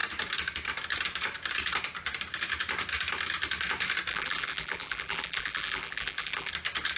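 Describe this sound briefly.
Fast typing on a Rocat Vulcan mechanical keyboard with red switches: a couple of single key presses.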